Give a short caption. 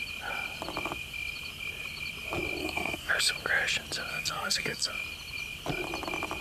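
Outdoor evening chorus of frogs and insects.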